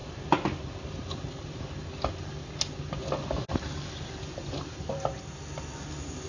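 Raw boneless chicken sizzling in hot oil and masala in a clay handi while a wooden spatula stirs it, with a dozen or so light clicks as the spatula knocks and scrapes the clay pot. The frying hiss is soft and steady, growing slightly louder towards the end.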